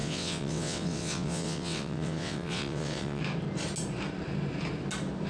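A person eating rice-noodle soup: repeated soft slurping and chewing of noodles, two or three sounds a second, with two sharp clicks of utensils against the bowl about three and a half and four and a half seconds in, over a low steady hum.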